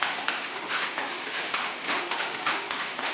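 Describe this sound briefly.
Two metal spatulas scraping and tapping rapidly on a stainless steel ice-cream cold plate, working a thin layer of freezing pineapple ice cream base.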